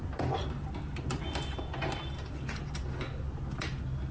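Hands working a laptop and the keyboard's USB cable: a few sharp clicks and taps, the loudest a little under half a second in, over a faint low hum.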